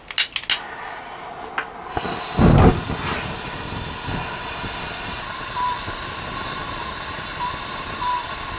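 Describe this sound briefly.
Portable propane fire pit with lava rocks being lit: a few sharp igniter clicks.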